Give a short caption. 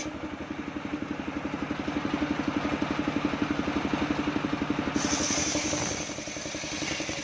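Homemade engine-driven circular saw bench ripping a coconut palm log lengthwise.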